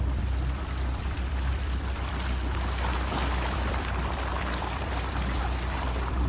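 Muddy floodwater rushing and splashing against the side of a 4x4 as it wades through, over a steady low rumble. It cuts off abruptly just before the end.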